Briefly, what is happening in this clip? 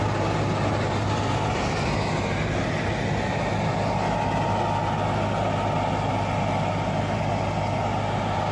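Tractor-towed air-blast vineyard sprayer at work: the tractor engine running steadily under the rush of the sprayer's large fan blowing mist, with a steady whine from the fan.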